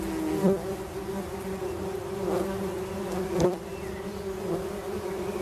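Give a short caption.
Tree bumblebee (Bombus hypnorum) workers buzzing in an opened nest box, a steady drone of several bees at once as the disturbed workers react aggressively. A few brief knocks.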